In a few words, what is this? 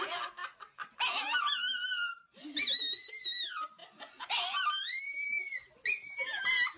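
dog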